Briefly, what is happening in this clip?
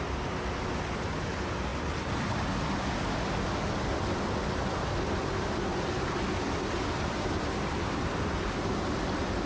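Creek waterfall rushing steadily over rock boulders, loud and close, the water pouring over the climber's hands.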